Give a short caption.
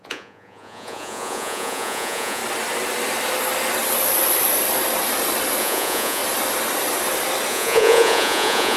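Miele canister vacuum cleaner switched on at full power.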